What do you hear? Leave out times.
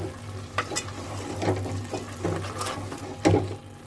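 Metal ladle stirring and scraping mince and peas in a metal pot over a steady low hum and light frying sizzle.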